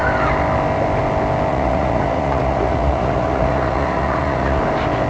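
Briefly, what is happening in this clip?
A steady hum made of several held tones over a low rumble, with no other event in it.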